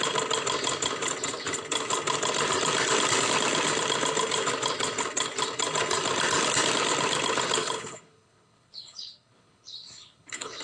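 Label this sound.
sewing machine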